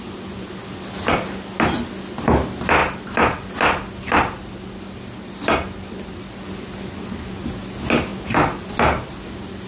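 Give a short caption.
Knife cutting green tomatoes on a wooden cutting board: sharp, irregular knocks of the blade striking the board, in short runs of several cuts separated by pauses.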